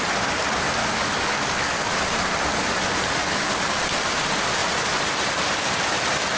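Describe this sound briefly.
Steady rain falling, an even hiss of many drops with a few slightly louder patters.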